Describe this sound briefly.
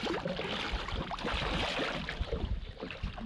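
Water sloshing and splashing at the side of a small fishing boat, in uneven bursts.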